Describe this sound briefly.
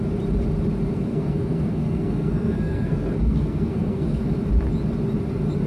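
Cabin noise of a Boeing 737-300 taxiing, its CFM56 engines at idle giving a steady hum with a constant whine.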